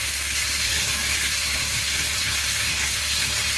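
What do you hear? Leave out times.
Lego two-cylinder vacuum-powered piston engine running under load through its three-speed dog-clutch transmission, over a steady hiss and a steady tone. Its low running note drops out briefly several times as it goes through the gears.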